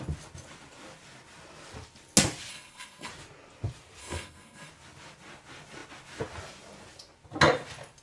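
Kitchen worktop handling: a few sharp knocks, the loudest about two seconds in and another near the end, between the soft rub of a cloth wiping the counter.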